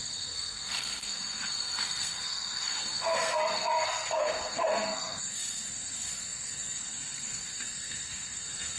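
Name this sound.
insects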